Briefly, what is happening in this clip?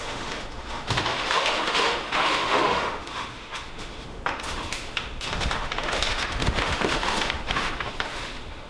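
Clear plastic vacuum-sealer bag rustling and crinkling as it is handled and opened, with scattered small knocks and clicks.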